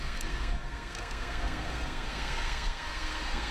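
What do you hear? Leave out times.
Wind buffeting the microphone in a steady low rumble, with a few sharp clicks of climbing hardware (carabiners on a quickdraw and sling) being handled.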